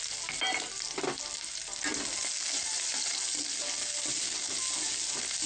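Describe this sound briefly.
Oil sizzling in an iron wok as onion slices and silkworm pupae dry-fry, stirred with a slotted metal spatula that knocks and scrapes against the pan.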